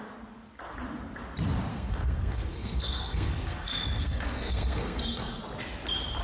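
Table tennis rally: the celluloid-type ball clicking off bats and table in quick alternation, about three hits a second, starting about one and a half seconds in.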